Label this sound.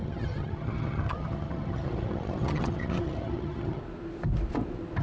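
footsteps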